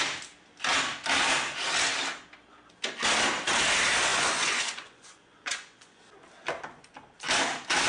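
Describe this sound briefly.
Cordless drill spinning out the bolts that hold a golf cart's roof struts, in a dozen or so short runs of the motor with pauses between them.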